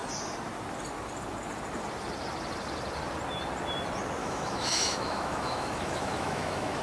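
Steady outdoor background rush. About three and a half seconds in come two faint, short, high bird chirps, and about a second later a brief hiss.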